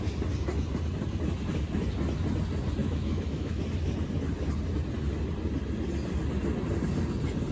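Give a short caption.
Freight cars of a passing train, mostly centerbeam flatcars loaded with lumber, rolling by on steel wheels: a steady low rumble of wheels on rail with no let-up.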